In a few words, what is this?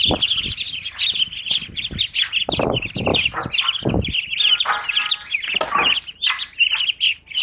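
duckling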